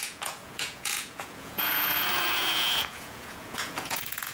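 A socket adapter is fitted into a cordless hammer drill's keyless chuck, with sharp clicks and the chuck ratcheting. Near the middle the drill's motor runs briefly for about a second. A quick run of ratchet clicks follows near the end.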